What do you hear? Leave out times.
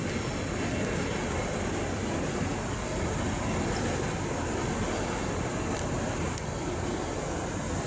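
A long freight train of tank cars rolling past: a steady, loud rumble of steel wheels on the rails, with a few faint clicks.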